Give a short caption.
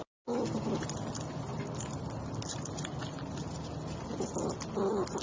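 A young fox squirrel feeding close up from a dish of sunflower seeds: a run of small sharp clicks as seeds are chewed and cracked.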